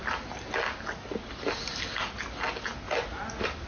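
A person chewing braised chicken foot tendons, with sharp crunches about two or three a second.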